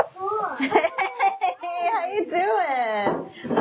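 Speech only: a child and a woman talking in a kitchen greeting, with one long, high drawn-out word from the child about two and a half seconds in.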